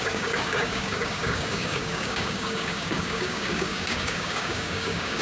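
Water trickling as a small model steam engine's boiler is filled, with scattered light clicks and taps from the engine's metal parts being handled.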